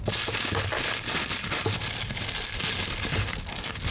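Plastic packaging crinkling and rustling as a clear plastic bag around a tape roll and a poly mailer are handled, with many small crackles throughout.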